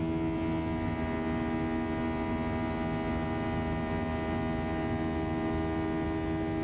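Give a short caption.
Boeing 737-800's CFM56 turbofan engines heard inside the cabin during the climb after takeoff: a steady loud buzz made of many held tones over a rushing drone.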